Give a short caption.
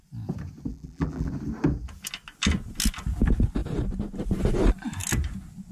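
Irregular metallic clicks and clunks from a long socket bar on the crankshaft pulley bolt of a V6 engine, as the crankshaft is turned by hand to bring it to its timing mark.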